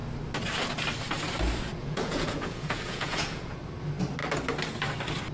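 Metal baking trays clattering and knocking as they are handled and slid onto the deck of a commercial deck oven: a series of irregular knocks, the heaviest about one and a half seconds in, over a low steady hum. Near the end the oven door is pulled shut with a louder clack.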